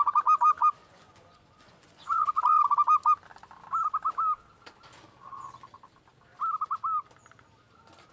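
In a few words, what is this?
zebra dove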